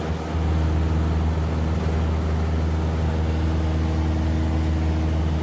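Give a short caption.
Light high-wing plane's piston engine and propeller droning steadily in cruise, heard inside the cabin.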